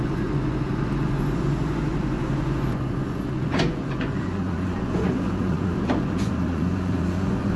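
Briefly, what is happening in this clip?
Backhoe loader's diesel engine running under load.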